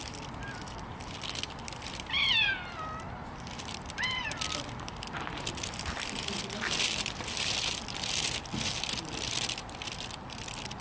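A white stray cat meowing three times: a long falling meow about two and a half seconds in, a short one soon after, and a rising-then-falling one near the end. Scattered short crunching noises come between the calls.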